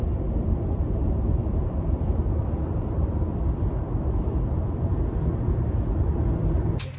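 Road and engine noise inside a moving car's cabin: a steady low rumble. About six and a half seconds in it cuts off suddenly to a quieter, steady motor hum.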